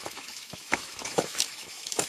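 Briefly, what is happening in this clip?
A small woodland stream trickling and splashing over rocks, with irregular footsteps on stones and leaf litter.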